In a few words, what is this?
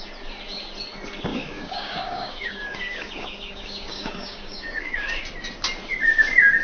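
birds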